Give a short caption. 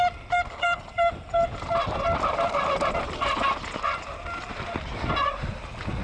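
Mountain bike ridden fast down a rough trail: wind on the helmet-camera microphone and the bike rattling over the ground.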